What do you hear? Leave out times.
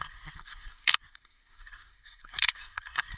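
Hardtail mountain bike ridden over a rough dirt trail.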